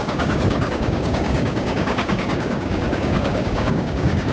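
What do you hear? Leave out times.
Two GWR Castle class 4-6-0 steam locomotives working hard up a steep bank, their exhaust beats mixed with the clatter of the coaches' wheels on the rail joints, heard from an open carriage window.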